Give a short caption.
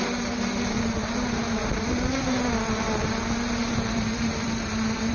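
Traxxas Aton quadcopter's motors and propellers buzzing steadily in flight, heard from the camera mounted on the drone, with a high whine and a hiss of prop wash.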